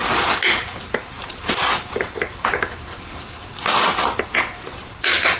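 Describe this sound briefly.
Stone Clovis preform being worked with a small hand-held punch.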